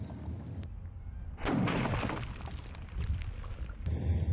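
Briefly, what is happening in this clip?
A steel-pipe potato cannon fires into a row of big water-filled plastic bottles, which burst and splash.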